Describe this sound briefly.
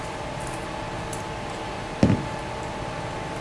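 Small clicks and taps as the propellers are worked off a micro quadcopter with a small screwdriver.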